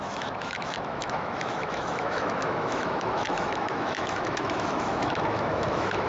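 The wide 15 mm felt nib of a Molotow Speedflow paint marker scratching across rough painted plaster, giving irregular short scratchy ticks over a steady outdoor hiss.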